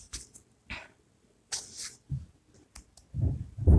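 Short clicks and rustles from a smartphone being handled and tapped close to its microphone, then a louder low rumble of handling noise in the last second or so.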